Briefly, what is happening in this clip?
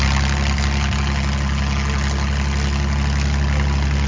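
Engine running loud and steady.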